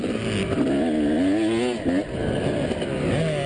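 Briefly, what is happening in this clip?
Honda motocross dirt bike engine ridden hard, its pitch rising and falling again and again with throttle and gear changes, with brief drops when the throttle is closed.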